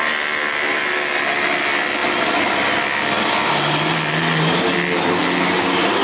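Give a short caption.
Road traffic passing close by.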